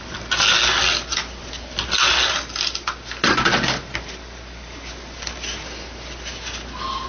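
Adtech adhesive tape runner drawn across cardstock in three short strokes, each about half a second, then faint paper handling as the strip is pressed down.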